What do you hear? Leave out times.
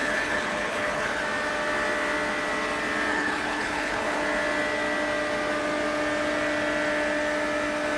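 CNC woodworking machining centre's router spindle running at high speed as it machines a wooden board, a steady loud noise carrying several high whine tones.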